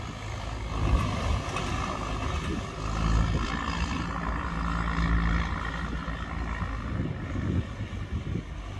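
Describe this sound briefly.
1991 BMY M925A2 6x6 military truck's turbocharged six-cylinder diesel engine running under load, with the revs rising and falling.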